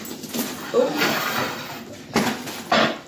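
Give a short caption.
Rustling and a handful of sharp knocks as a chair and a handbag are moved about at a table: a stretch of rustling.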